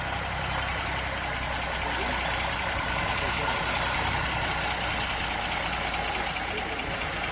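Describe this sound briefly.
Steam donkey engine at rest, with a steady low hum under a constant hiss of steam.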